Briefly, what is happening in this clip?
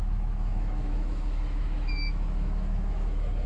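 Valtra 8150 tractor's diesel engine running steadily, heard from inside the cab.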